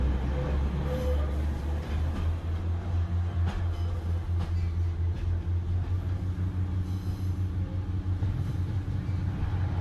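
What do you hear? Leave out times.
Heritage diesel train running under power.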